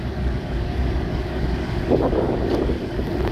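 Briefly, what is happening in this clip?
Train passing on the track.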